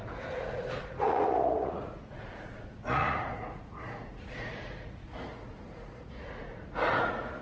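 A man breathing hard and gasping, out of breath from strenuous exercise. There are about five loud breaths, with a longer quiet stretch in the middle.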